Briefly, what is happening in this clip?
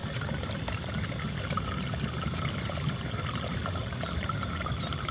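Running water flowing steadily, with no breaks, and a thin, steady high-pitched whine above it.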